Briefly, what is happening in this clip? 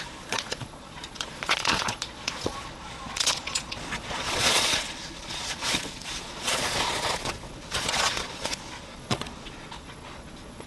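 Kitchen prep sounds: scattered rustling and light clatter of paper towel and raw beef being handled.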